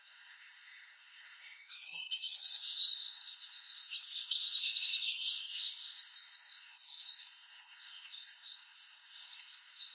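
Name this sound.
birds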